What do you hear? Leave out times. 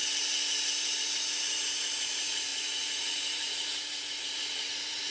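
Work Sharp WS3000 belt sharpener's motor running with a steady hum while a kitchen knife's edge is held against the moving coarse-grit abrasive belt in the angle guide.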